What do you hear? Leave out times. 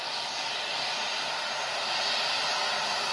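Jet engines of a Boeing 737 freighter running at low thrust as it taxis, a steady whine and rush that grows gradually louder as the aircraft comes closer.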